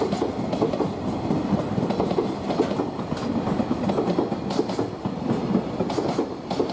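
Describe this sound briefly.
Long freight train passing.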